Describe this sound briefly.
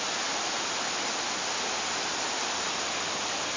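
Floodwater rushing: fast, churning storm water from a stream over its banks, pouring across a street in a steady rush.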